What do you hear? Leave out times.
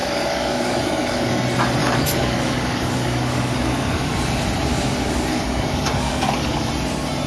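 Bucket truck's engine and hydraulic system running steadily while its boom is worked from the bucket's control valves: a low engine drone with a higher steady whine, and a few light clicks.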